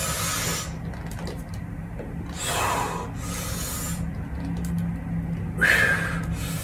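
A man breathing hard through a set of dumbbell bench presses with 50-pound dumbbells: three forceful breaths about three seconds apart, one per rep, over a steady low hum.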